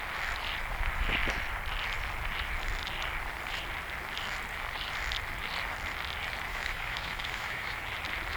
Valparaíso, Chile - Pond with clams
Valparaíso, Valparaíso Region, Chile, 29 November 2013, 11:00